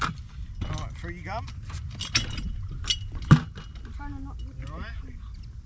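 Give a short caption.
Wind rumbling on the microphone, with a few sharp clinks and knocks.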